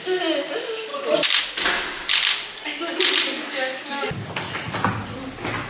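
Children talking and chattering, with a few short clicks in the first half. The background changes abruptly about three and a half seconds in, to a fuller low hum and more voices.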